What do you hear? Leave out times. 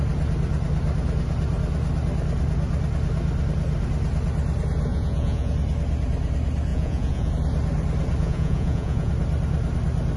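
Aerial ladder fire truck's engine running steadily at idle, a deep, even drone that does not change.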